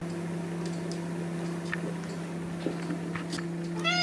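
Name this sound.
cat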